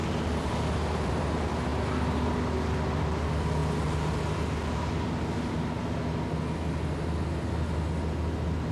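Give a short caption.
Escalator running: a steady low mechanical hum and rumble.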